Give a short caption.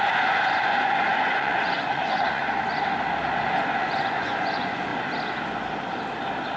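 Class 37 diesel locomotive's English Electric engine running with a steady whine, fading slowly as the locomotive draws away.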